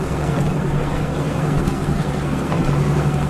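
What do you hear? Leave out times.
Fishing boat's motor running steadily at trolling speed, an even low hum, with water rushing along the hull.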